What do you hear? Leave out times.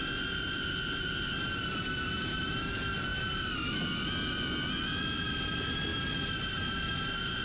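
DJI Avata FPV drone's Axis C175 motors and propellers whining steadily in flight.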